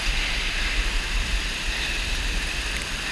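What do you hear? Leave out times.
Steady wind noise on the microphone over the hiss of white water from breaking surf rushing around a stand-up paddleboard.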